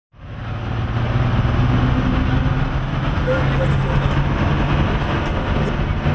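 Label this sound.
bus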